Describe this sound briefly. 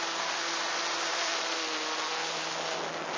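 Airflow rushing over the onboard camera of a Multiplex EasyGlider RC glider in flight.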